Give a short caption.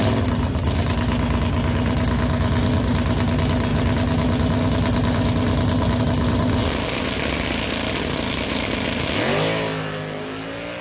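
Race-built 426 Hemi V8 of a 1965 Dodge Coronet Stock Eliminator car held at a steady high rpm on the starting line.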